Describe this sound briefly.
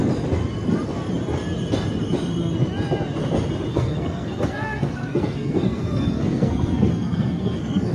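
An express train passing on the adjacent track, heard through a train window: a steady rumble and clatter of wheels on rails.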